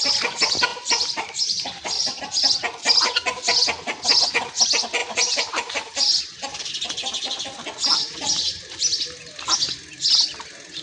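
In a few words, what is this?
duckling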